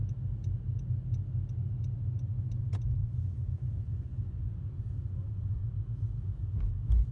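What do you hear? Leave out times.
Steady low rumble of a car's engine and tyres heard from inside the cabin while driving.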